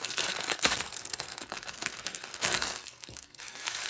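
Clear plastic bags crinkling and crackling as a bundle of small bags of diamond painting drills is handled, with louder crackles about a second in and again near three seconds.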